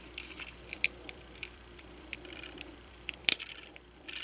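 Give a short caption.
Small plastic upgrade pieces being handled and pressed into a plastic Transformers action figure: scattered light clicks and rattles.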